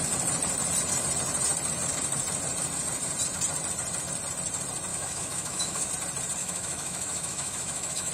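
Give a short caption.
Dasmesh combine harvester running while cutting paddy.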